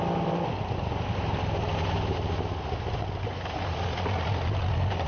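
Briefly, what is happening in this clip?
A 50 hp outboard motor driving a water-jet unit on an inflatable boat, running steadily with its revs rising in several quick surges and settling back. Rushing river water is heard under it.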